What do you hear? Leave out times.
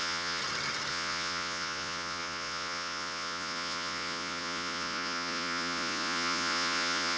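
P-51 Mustang's V-12 piston engine heard from inside the cockpit in flight, a loud steady drone.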